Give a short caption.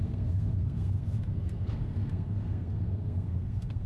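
Steady low road and engine rumble heard inside a moving car's cabin, with a few faint knocks.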